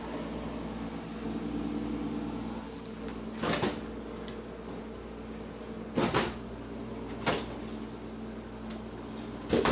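Stainless steel drawers of a refrigerated sandwich prep cooler being pulled open and pushed shut, giving four sharp knocks a second or two apart. A steady mechanical hum runs underneath.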